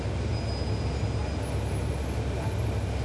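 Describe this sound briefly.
2011 NABI 40-SFW transit bus's Cummins ISL9 diesel engine running, heard from inside the bus: a steady low rumble with a faint high whine.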